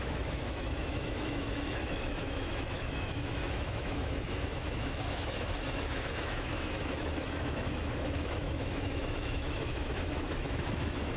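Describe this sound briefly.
Intermodal freight train's double-stack container cars and trailer flatcars rolling past close by: steady, unbroken noise of steel wheels running on the rails.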